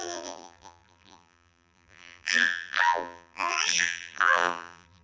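Laughter from a baby and a woman: a brief vocal sound at the start, then four quick high-pitched laughing bursts with falling pitch in the second half.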